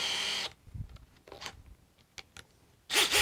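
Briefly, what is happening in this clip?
Cordless brushless hammer drill (Dewalt) running unloaded in four short trigger bursts.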